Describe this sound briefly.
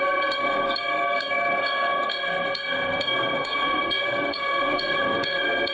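Iron electric-bell level-crossing alarm ringing with fast, evenly repeated strikes, its several ringing tones sustained throughout.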